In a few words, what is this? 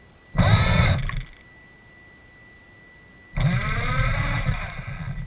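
electric motor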